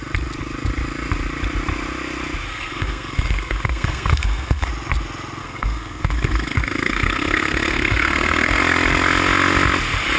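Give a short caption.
Honda ATC350X's single-cylinder four-stroke engine running under way on a snowy trail, the throttle rising and falling.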